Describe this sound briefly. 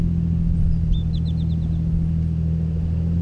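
A steady low engine hum that holds one pitch throughout.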